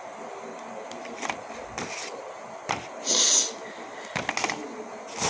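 Soft clicks and rustles of a hand moving on paper right by the phone's microphone, with a short hiss about halfway through, over a steady low hiss.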